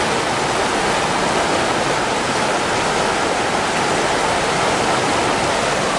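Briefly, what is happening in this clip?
Fast-flowing river current rushing over rocks: a steady, loud rush of water.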